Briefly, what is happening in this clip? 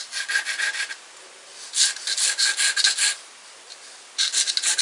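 Charcoal pencil shading quickly on canvas sheet.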